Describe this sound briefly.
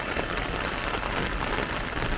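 Steady rain falling on a plastic umbrella overhead.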